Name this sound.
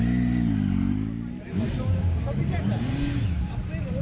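motorcycle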